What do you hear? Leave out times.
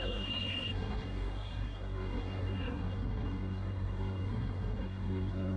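Hydraulic excavator's diesel engine running steadily under load, heard from inside the operator's cab as the boom and bucket work.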